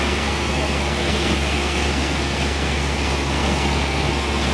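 Piston engine and propeller of a single-engine light aircraft droning steadily in flight, heard from inside the cabin: a constant low hum with an even level throughout.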